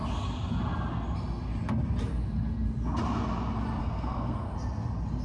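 Racquetball shots: two sharp cracks of the ball about four seconds apart, the first the louder, over a steady background noise in the court.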